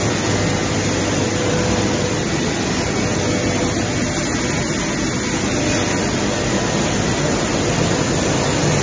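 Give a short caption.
Netplasmak Shredder-1200 plastic shredder running, cutting PVC profiles into chips: a loud, steady rushing machine noise with faint steady whines under it.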